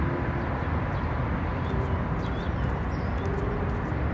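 Outdoor ambience: a steady low rumble of distant traffic, with several brief high bird chirps.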